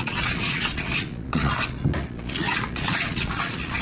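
A metal spoon stirring a thick cream mixture by hand in a metal mixing bowl, in repeated scraping strokes against the bowl.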